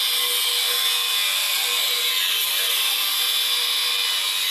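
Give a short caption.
A few tool clanks.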